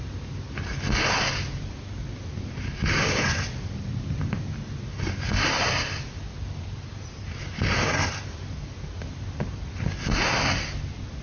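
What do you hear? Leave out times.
Cotton embroidery thread being drawn through 11-count cross-stitch fabric, stitch after stitch. Each pull starts with a sharp tick as the needle goes through and follows with a hissing swish of thread.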